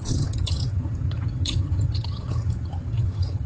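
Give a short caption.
Close-up chewing of a mouthful of biryani rice and fried chicken, with wet mouth sounds and many small sharp clicks and crackles scattered throughout, over a low steady rumble.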